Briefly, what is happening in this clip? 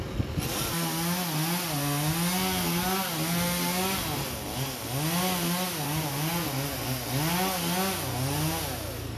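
Chainsaw running and cutting into a tree trunk, its engine pitch rising and falling continually under load over the hiss of the chain.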